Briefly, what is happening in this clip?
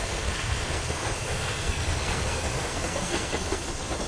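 Two trains passing at once: the cars of a BNSF intermodal container freight train rolling by below while Amtrak bilevel passenger cars cross a railway bridge overhead.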